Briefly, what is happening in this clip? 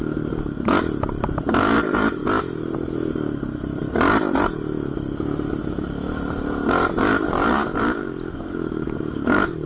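Yamaha Raptor 700R's single-cylinder four-stroke engine revving up and down hard on a dirt trail, with repeated short sharp clatters over the engine.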